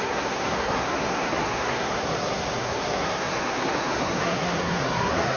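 The Rhine Falls close at hand: a steady, loud rush of a large volume of falling water.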